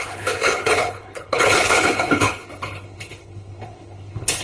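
Pressure cooker lid being fitted: metal clinking and scraping as the lid is worked into the pot, then one sharp click about four seconds in as the handles are pressed together.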